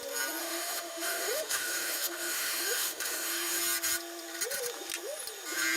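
Turning gouge cutting a resin-cast mallee burl blank spinning on a wood lathe: a faint hissing scrape with scattered ticks of flying shavings, growing louder near the end. Underneath runs a steady low tone that swoops in pitch now and then.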